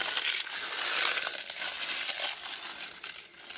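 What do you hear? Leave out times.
Plastic Maggi instant-noodle packet crinkling continuously as it is squeezed and emptied by hand over a steel plate, with broken dry noodles inside.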